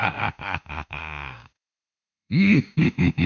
Okay, this man really likes to see you suffer. He dips his chip twice!